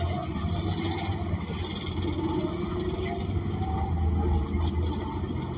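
2016 ENC Axess bus with a Cummins Westport ISL G natural-gas inline-six and an Allison B400R automatic transmission, heard from the passenger cabin while the bus drives. A deep steady engine hum with a whine whose pitch rises and falls as the bus pulls along.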